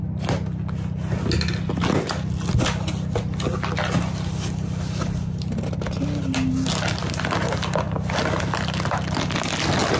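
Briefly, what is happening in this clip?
Cardboard shipping box being opened by hand: packing tape pulled and torn, flaps scraping and folded back, with a few sharp knocks on the box.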